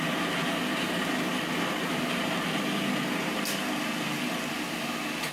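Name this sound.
food processor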